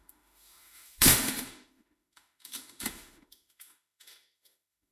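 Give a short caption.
Door being handled.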